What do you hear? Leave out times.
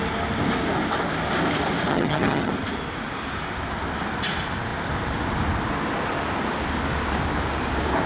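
Heavy diesel earthmoving machinery running: a loud, steady engine rumble with rattling.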